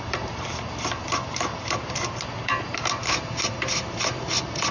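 Socket ratchet clicking in an irregular run of short, sharp clicks, about three or four a second, as the crankcase cover bolts are backed out of a Kawasaki lawn tractor engine.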